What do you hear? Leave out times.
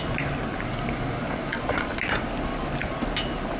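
Close-miked chewing of fried chicken and rice eaten by hand, with scattered sharp crunches and mouth clicks.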